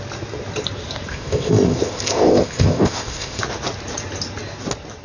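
A paintbrush pushing wet silk around in a glass jar of dye: soft irregular squishing with light clicks of the brush against the glass, and one sharp click near the end.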